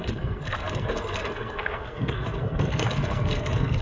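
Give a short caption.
Slidefox NT electric kick scooter riding along.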